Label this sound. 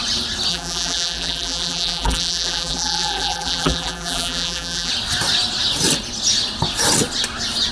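birds, cleaver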